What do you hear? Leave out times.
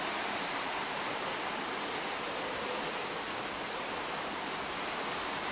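Steady rush of churning seawater in a cruise ship's wake, with wind buffeting the microphone at moments.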